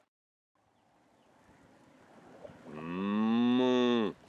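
A cow moos once, about three seconds in: one long call of about a second and a half that drops in pitch as it ends.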